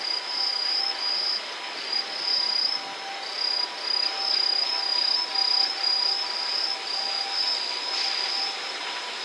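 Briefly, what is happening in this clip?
Crickets chirping in a steady pulsing rhythm throughout.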